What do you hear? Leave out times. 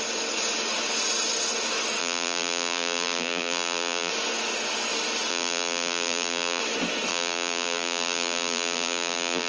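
Sandblasting cabinet's blast gun running: a steady hiss of compressed air and abrasive stripping paint and rust off the pressed-steel cab of a 1940s Buddy L toy dump truck, over a steady low hum.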